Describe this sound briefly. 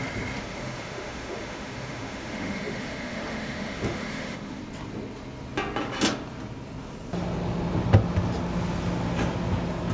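Restaurant kitchen work noise.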